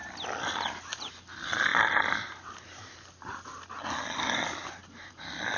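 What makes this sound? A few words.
dog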